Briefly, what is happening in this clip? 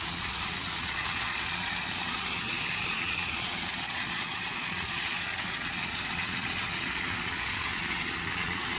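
Tractor's diesel engine running steadily while driving a front-mounted reaper that cuts standing wheat.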